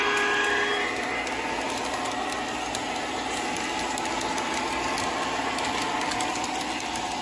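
Lionel three-rail O gauge model train running: a steady rolling rumble of wheels and motor on the track with faint ticks. A held multi-note horn tone from the Alco PA locomotive's sound system cuts off about half a second in.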